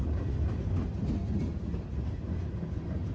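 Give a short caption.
Freight cars of a Norfolk Southern manifest train (tank cars, boxcars, gondolas) rolling past, a steady rumble with wheels clicking over the rail joints.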